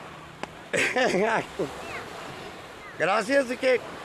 C., Boulevard Turístico Bording, Progreso, Yuc., Mexique - Progresso - Armando
Progresso - Mexique
Sur la plage, quelques minutes avec Armando
Yucatán, México, 23 October 2021